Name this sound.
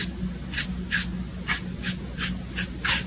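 paintbrush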